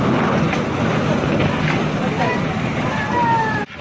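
Outdoor background noise with wind on the microphone and faint distant voices; a short falling whistle-like tone near the end.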